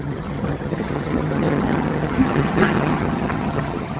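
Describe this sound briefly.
Small waves splashing against the jetty's rock boulders, with wind on the microphone and a low steady boat-engine hum behind.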